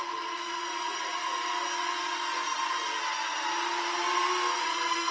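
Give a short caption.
Small ducted quadcopter drone's electric motors and propellers whining steadily, growing louder as it comes closer.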